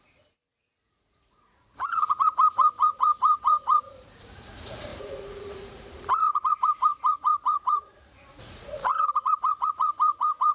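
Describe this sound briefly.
Zebra dove (perkutut) singing.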